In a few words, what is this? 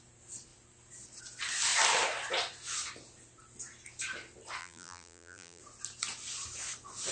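sponge on clay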